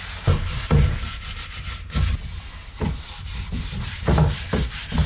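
A cloth rag rubbing tung oil into a wooden panel in a series of short, uneven wiping strokes, over a steady low hum.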